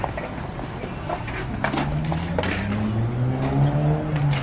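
A sharp skateboard clack on concrete right at the start, then a few lighter board knocks. From about two seconds in, a vehicle engine hums, rising slowly in pitch as it speeds up.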